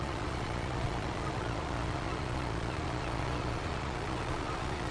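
Boat engine running at a steady low hum while the boat cruises, under a steady wash of water and wind noise.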